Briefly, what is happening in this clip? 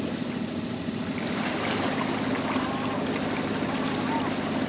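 Sailboat's inboard engine running at a slow, steady speed, a constant low drone.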